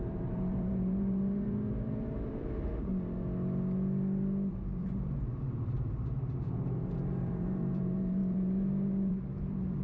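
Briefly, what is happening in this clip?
VW Golf 7.5 GTI TCR's 2.0-litre turbocharged four-cylinder engine heard from inside the car while lapping: the revs climb under acceleration and drop sharply at each upshift, several times over, with a constant low road rumble underneath.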